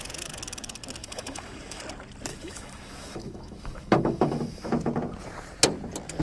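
Fishing reel being cranked in, a fast run of fine ticks, then rough handling noise and a sharp knock about five and a half seconds in as a small blue catfish is brought aboard.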